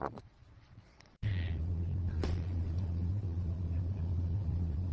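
A steady low rumble starts abruptly about one and a half seconds in and holds at an even level, with a brief higher-pitched noise just after it starts.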